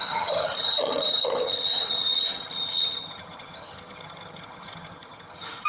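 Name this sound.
dog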